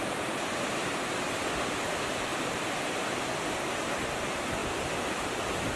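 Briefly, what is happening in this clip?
Water pouring over a low concrete weir into a river: a steady, even rushing.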